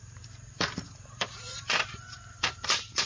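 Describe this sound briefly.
Machete blade striking a green bamboo pole: sharp, irregular knocks and cracks, some coming in quick runs of three or four, with pauses between.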